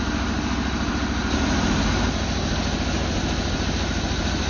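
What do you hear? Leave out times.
Sawmill band saw running steadily while its blade rips lengthwise through a waru (sea hibiscus) log, a constant drone under the cutting noise.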